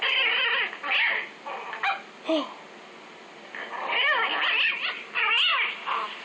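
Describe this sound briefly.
A baby chihuahua puppy crying, played through a tablet's speaker.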